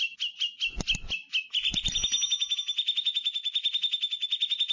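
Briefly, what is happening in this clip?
Kapas tembak bulbul calling in long, fast rattling trills of rapidly repeated high notes, broken by short pauses. This is the rapid 'tembak' chatter used as a masteran recording for songbirds to copy.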